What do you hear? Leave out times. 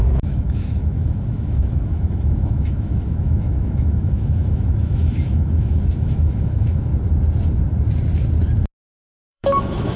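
A moving vehicle's steady low rumble.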